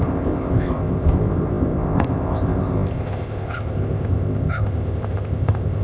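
Boat engine running with a steady low hum over sea and wind noise. In the second half a seabird calls three times with short, high, arched notes.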